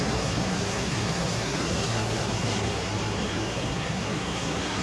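Steady rumble of road traffic passing close by on the bridge deck, continuous and without pause.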